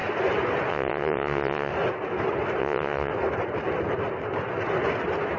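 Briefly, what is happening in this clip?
Strong mountain wind in a snowstorm blowing across the camera's microphone: a loud, steady rush of noise that barely lets up.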